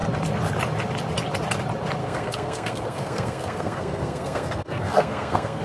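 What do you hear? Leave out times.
Close-up eating sounds of a person chewing mutton curry and rice: many short, wet mouth clicks and smacks.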